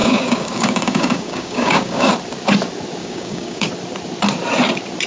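Cardboard retail box being handled while its sealing tape is cut open with a blade: a scattered run of small clicks and short scrapes.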